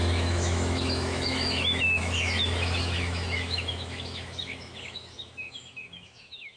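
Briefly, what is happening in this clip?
Birds chirping over a low steady hum.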